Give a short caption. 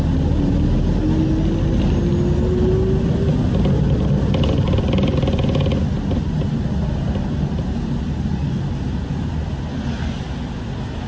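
City bus heard from inside.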